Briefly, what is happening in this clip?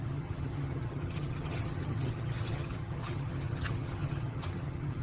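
Clear plastic wrap crinkling and rustling as it is handled and wrapped around a boxed teddy bear, louder in a couple of stretches.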